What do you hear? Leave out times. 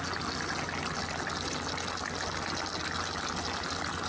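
Pot of fish pochero stew simmering, a faint, steady bubbling hiss of the tomato broth.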